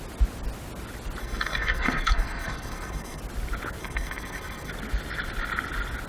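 Fishing reel being wound in two spells, a whirr of fine clicks, as a hooked barracuda is brought in at the surface, with one sharp click about two seconds in. Wind rumbles on the microphone throughout.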